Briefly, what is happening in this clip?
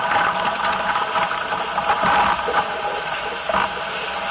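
Steady rush of wind and water as an F16 racing catamaran sails at speed, with spray and wind on the deck and hulls.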